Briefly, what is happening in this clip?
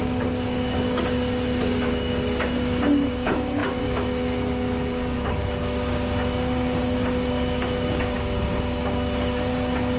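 Rollback tow truck's winch pulling a rolling tool chest up the steel deck, with the truck's engine running in a steady, unchanging hum under it. Scattered sharp clanks from the chain and the tool chest's casters on the deck plate.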